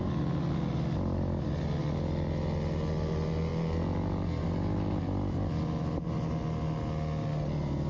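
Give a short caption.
KTM 525 XC quad's single-cylinder four-stroke engine running under way, heard from the rider's seat.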